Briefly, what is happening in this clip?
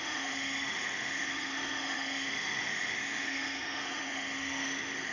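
CNC mill spindle running with an end mill cutting circular passes into a clear plastic plate: a steady whine with cutting noise.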